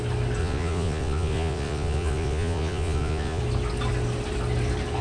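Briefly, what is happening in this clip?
Steady low background hum.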